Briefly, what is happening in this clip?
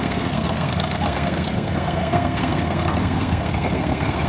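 Engine of a wooden abra water taxi running steadily under way, heard from on board as a low, even hum with a haze of water and wind noise over it.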